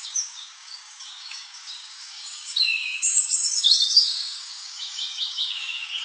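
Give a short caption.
Songbirds singing.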